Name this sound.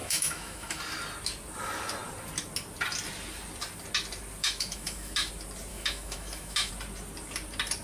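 hand tools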